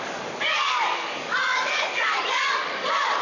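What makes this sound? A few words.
cheerleaders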